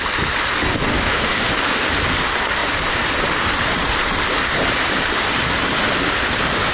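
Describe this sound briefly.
River whitewater rushing steadily around a kayak, heard from the boat as it runs the rapid, with wind buffeting the microphone.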